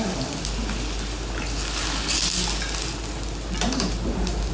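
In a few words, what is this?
tableware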